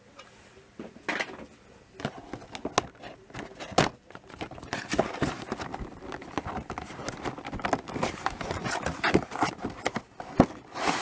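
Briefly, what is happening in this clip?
Hands unboxing a Plarail toy-train rail kit.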